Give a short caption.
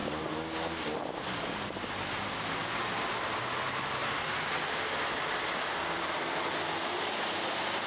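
Busy city street traffic: double-decker buses and cars driving past, a steady wash of engine and tyre noise.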